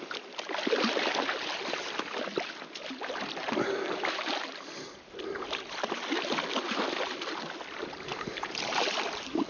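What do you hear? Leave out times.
Lake water splashing and sloshing close by, in irregular bursts, as a hooked cutthroat trout is brought in and grabbed by hand in the shallows.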